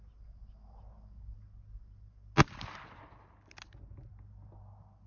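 A single shot from a Ruger GP100 revolver loaded with .38 Special 158-grain lead round nose, a sharp crack about two seconds in with a short echo trailing off. Two faint clicks follow about a second later.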